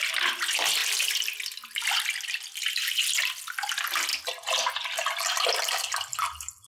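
Water being poured and splashing, an uneven rushing splash that stops abruptly about six and a half seconds in.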